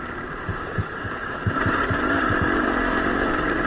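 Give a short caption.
Enduro dirt-bike engines revving up and falling back in repeated bursts over a steady running drone.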